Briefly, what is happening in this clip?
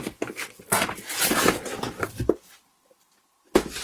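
Cardboard product boxes being shuffled and lifted inside a cardboard shipping carton.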